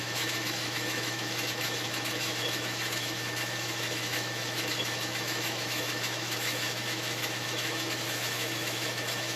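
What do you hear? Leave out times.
Metal lathe running steadily with its chuck spinning a piston in a holder: an even motor and gear hum with a steady high whine on top.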